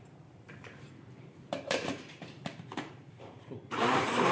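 Hard plastic knocks and clicks as the lid is pressed onto an electric blender jar. About four seconds in, the blender motor starts with a loud steady whirr, blending a thick green garlic chutney paste.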